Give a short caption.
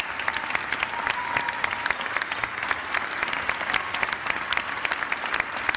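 Large theatre audience applauding: dense, steady clapping of many hands.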